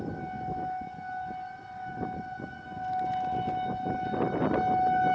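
Outdoor tornado warning siren sounding a steady, even-pitched wail, growing louder toward the end.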